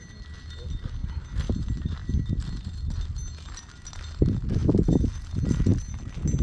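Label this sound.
footsteps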